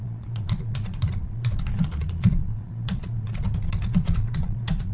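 Typing on a computer keyboard: irregular clusters of key clicks starting about half a second in and stopping shortly before the end.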